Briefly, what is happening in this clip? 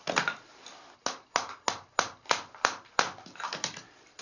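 A knife being batoned through a stick of firewood with a wooden baton.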